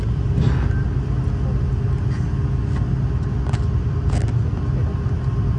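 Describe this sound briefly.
Cabin noise inside an Airbus A330 on the ground before takeoff: a steady low rumble with the even hum of its Rolls-Royce Trent 700 engines at idle, and a few brief clicks.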